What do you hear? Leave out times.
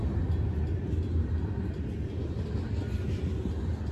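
Freight cars of a Union Pacific mixed freight train rolling past close by: a loud, steady noise of steel wheels on the rails that rises and falls slightly as the cars go by.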